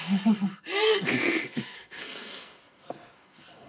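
A person laughing breathily: long huffing exhales with short voiced snatches of laughter between them.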